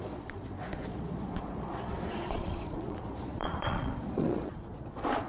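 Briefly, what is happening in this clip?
Masonry work on fire bricks.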